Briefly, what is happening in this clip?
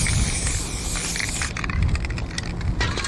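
Aerosol spray-paint can hissing in long strokes with short breaks, over a low rumble.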